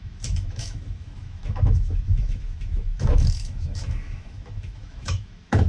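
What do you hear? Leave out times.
Scattered clicks, knocks and low thuds of hand tools and hands working on a petrol hedge trimmer's engine while its spark plug is loosened with a plug socket on an extension bar.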